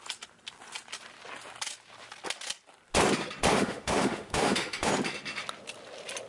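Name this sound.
shotgun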